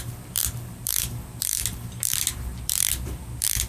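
Dive bezel with a ceramic insert on a Jaeger-LeCoultre Master Compressor Diving Chronograph GMT being turned by hand in short strokes. It gives about seven quick bursts of ratchet clicks, one every half second or so. The action is sharp and crisp.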